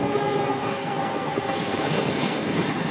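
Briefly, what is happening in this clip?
A diesel locomotive hauling a passenger train approaches, its engine growing steadily louder.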